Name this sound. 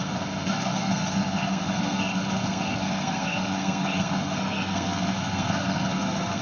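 combine harvester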